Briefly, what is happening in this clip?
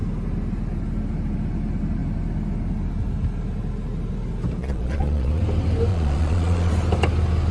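Ram 3500's 5.9-litre Cummins turbo-diesel inline-six idling steadily, heard from inside the cab.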